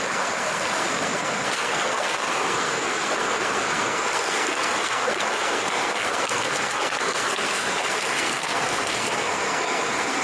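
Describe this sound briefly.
Running water of a forest stream.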